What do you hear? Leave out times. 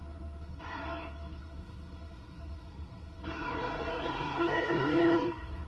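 SEPTA electric commuter train's horn sounding as the train approaches.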